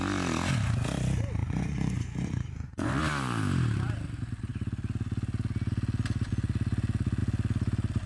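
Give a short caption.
Motocross bike engine being ridden, its revs rising and falling repeatedly.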